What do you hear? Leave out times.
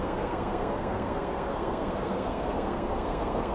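Steady rushing of a small stream flowing past close by, an even, unbroken wash of water noise.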